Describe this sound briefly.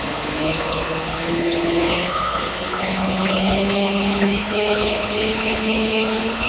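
1.5 kW water-cooled spindle motor on a Huanyang VFD, whining as it spins up toward 24,000 rpm.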